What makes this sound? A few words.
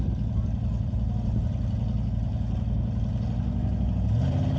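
race car engine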